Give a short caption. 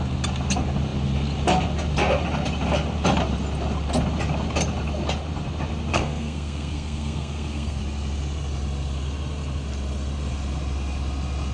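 SANY crawler excavator's diesel engine running steadily as the machine tracks up steel ramps onto a lowboy trailer, with repeated clanks and knocks of the steel tracks on the ramps.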